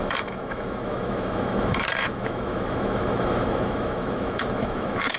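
Loose plastic Rubik's Cube pieces being picked up and handled, giving about five sharp clicks and clatters: one near the start, a longer rattle about two seconds in, and a few quick clicks near the end.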